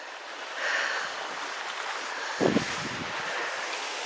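Sea waves washing onto a rocky shore, a steady rush of noise that swells about a second in. A brief low thump comes about two-thirds of the way through.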